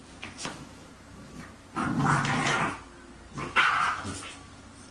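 Bulldog puppy vocalizing: a longer grumbling sound lasting about a second, about two seconds in, and a shorter, sharper one a second and a half later.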